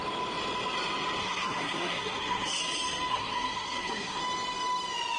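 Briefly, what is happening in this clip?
R188 subway train pulling into an underground station: loud rumble of wheels on rail as the cars pass, with a high whine that holds steady.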